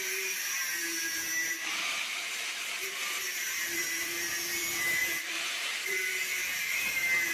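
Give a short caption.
A power tool running steadily, with a wavering high whine over a hiss and a lower hum that comes and goes.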